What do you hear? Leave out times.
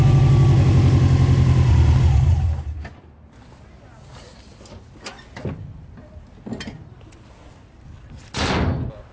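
Subaru Impreza's flat-four engine running at low speed as the car is driven slowly up onto a flatbed trailer.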